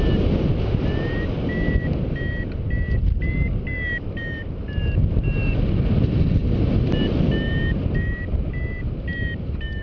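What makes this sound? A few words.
variometer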